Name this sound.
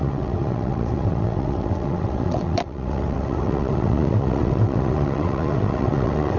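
car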